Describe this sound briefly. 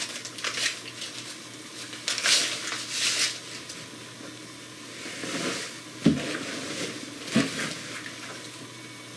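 Paper food wrapper crinkling and rustling in irregular bursts as it is unwrapped and handled.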